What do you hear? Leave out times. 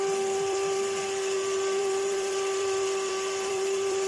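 Numatic Henry vacuum cleaner running, its motor giving a steady, even-pitched hum.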